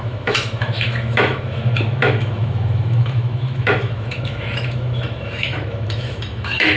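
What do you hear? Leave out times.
Eating by hand from a plate: fingers mashing and scooping rice.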